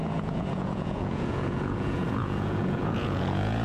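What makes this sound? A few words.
dirt bike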